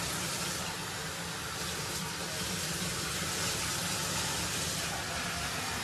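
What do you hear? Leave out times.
Water running steadily into a bathtub, splashing as a soapy dog is rinsed in the tub.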